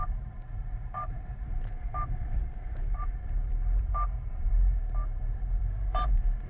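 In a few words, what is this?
signal finder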